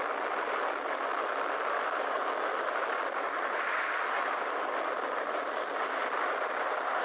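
A steady, unchanging mechanical rushing noise, like a machine running.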